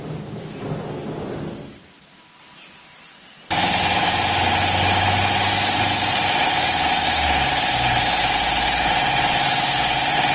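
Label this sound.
paint sprayer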